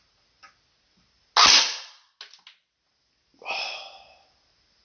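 Snow Wolf PPSh-41 electric-blowback airsoft gun firing a single shot: one sharp crack with a short tail, about one and a half seconds in. A fainter sound with a ringing note follows about two seconds later.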